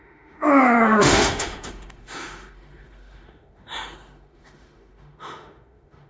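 A man gives a loud strained grunt of effort on a leg extension machine, falling in pitch, followed by a metallic clatter from the machine. A few fainter short breaths or knocks come afterward.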